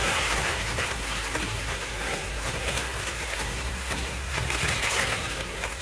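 Spinning ground-firework wheels burning, giving a steady hiss thick with fine crackling.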